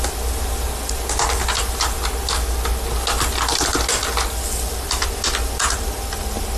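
Typing on a computer keyboard: irregular keystrokes, some in quick runs, over a steady low hum.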